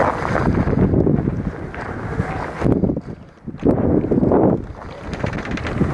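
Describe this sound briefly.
Footsteps of a person walking steadily over dry dirt and grass.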